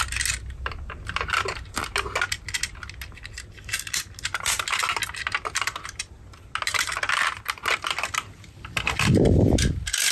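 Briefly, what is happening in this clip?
Toy ambulances, small die-cast and plastic models, being handled: irregular small clicks and clatters of plastic and metal parts knocking together.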